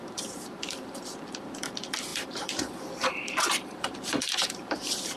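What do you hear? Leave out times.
Origami paper rustling and crackling as it is folded and creased by hand, with scattered small clicks.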